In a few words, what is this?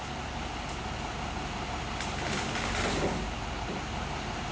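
wheel loader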